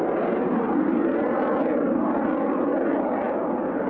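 De Havilland Sea Vixen's twin Rolls-Royce Avon turbojets heard in flight: a loud, steady rushing jet noise as the aircraft banks through its display.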